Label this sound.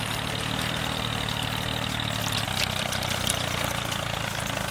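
truck engine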